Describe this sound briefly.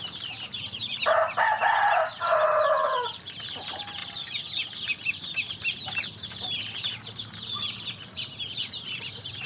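A flock of ducklings peeping constantly in a dense, high-pitched chatter.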